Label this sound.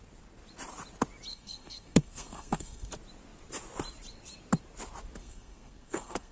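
footsteps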